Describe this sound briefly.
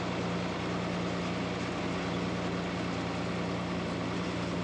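Tractor engine running steadily.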